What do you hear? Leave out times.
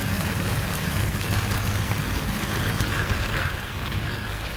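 Water from a garden sprinkler pattering steadily on leaves, grass and soil, like rain, over a low steady hum that swells and fades.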